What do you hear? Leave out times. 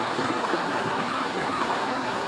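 Steady rush of a rocky mountain stream pouring over small cascades. It grows louder in steps.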